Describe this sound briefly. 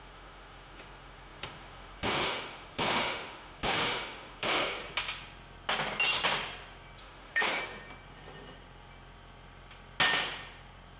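Hammer blows on a steel flail-mower roller end cap, knocking the worn stub shaft out of its hole after the welds have been gouged away.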